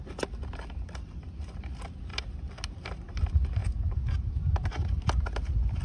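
Small screwdriver driving screws into a plastic toy bus chassis: scattered light clicks and ticks of the tip and the hard plastic being handled. Underneath runs a low rumble that gets louder about halfway through.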